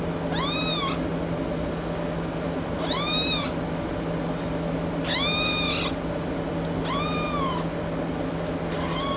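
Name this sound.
kitten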